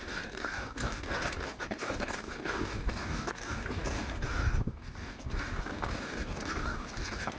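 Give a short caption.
Mondraker Dune R mountain bike clattering and rattling continuously as it rides fast down a rocky trail, with dense knocks from the wheels and frame over stones and a steady rumble of air over the microphone.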